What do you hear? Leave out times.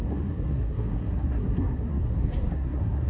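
A boat's motor running steadily under way, a low, even drone.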